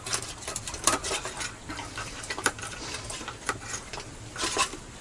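Puppy eating wet canned food from a metal bowl: irregular clicks, clinks and wet smacks of jaws and tongue against the bowl.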